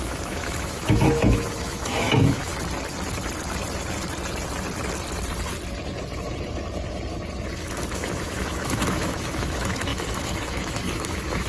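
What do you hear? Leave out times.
Pork afritada sauce simmering in a skillet, bubbling steadily, with a few sharp clattering knocks against the pan.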